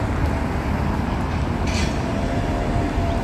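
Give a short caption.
Steady road traffic on a city street.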